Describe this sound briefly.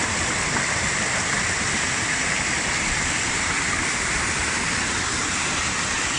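Mountain waterfall rushing: a steady, dense hiss of falling water.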